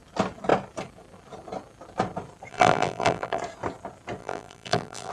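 Plastic clicks and knocks as the bypass feed assembly of a Canon iR2018 copier, around its gear and paper-feed clutch, is worked loose by hand, with one louder clack about two and a half seconds in.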